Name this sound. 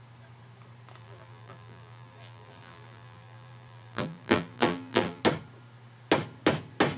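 mallet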